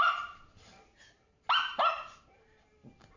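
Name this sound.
dog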